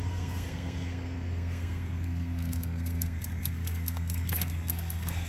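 A vehicle engine running steadily with a low hum. Light rapid clicking and jingling joins in about halfway through.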